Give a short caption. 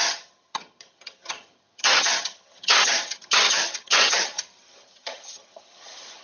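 Pneumatic nail gun firing into wooden slats, driving fasteners to build the drill's holder: a series of about seven loud, sharp shots at irregular intervals, with a few fainter clicks between them.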